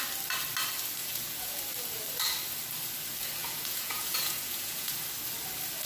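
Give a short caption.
Diced white onions and garlic sizzling in hot oil in a wok, with several sharp taps against the pan.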